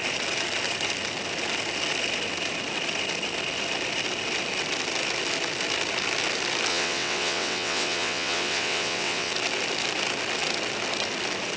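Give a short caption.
Vehicle engine running at a steady cruising speed under a constant rush of wind and road noise, without any change in pace.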